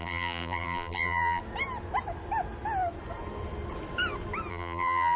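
Puppy whining and crying for its mother: a quick run of short, high cries, about two a second, a brief pause, then a long falling whine near the end.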